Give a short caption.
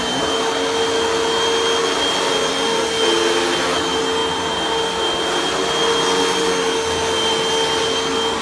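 Red bagless vacuum cleaner running steadily while its floor head is pushed over carpet. It makes a constant motor hum with a thin high whine above it.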